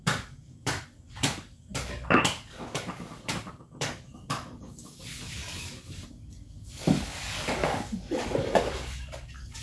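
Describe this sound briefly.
Hand-washing of plastic cups, basins and a stone mortar: many sharp knocks and clatters of plastic and stone.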